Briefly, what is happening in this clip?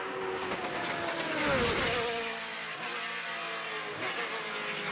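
Hill-climb racing prototype cars' engines at high revs as cars go past.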